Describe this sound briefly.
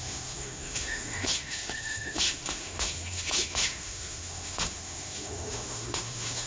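Boxing gloves punching a homemade hanging punching bag: about a dozen sharp smacks at irregular intervals.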